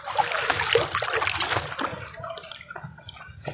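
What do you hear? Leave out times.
Water dripping and sloshing as a wet mesh fishing net is hauled in over the side of a small boat.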